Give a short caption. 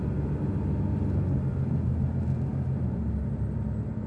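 Detroit Diesel Series 60 diesel engine of an MCI D4000 coach pulling hard, heard from inside the bus.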